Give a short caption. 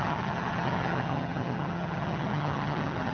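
Road traffic in slow stop-and-go flow: cars and trucks idling and moving past.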